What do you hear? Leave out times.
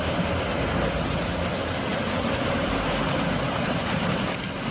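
New Holland CR8.80 combine harvester running under load while harvesting corn: a loud, steady engine and machinery drone.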